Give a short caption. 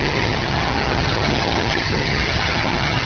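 Small Chesapeake Bay waves breaking and washing up a sandy beach in a steady wash of surf, with wind buffeting the microphone as a low rumble.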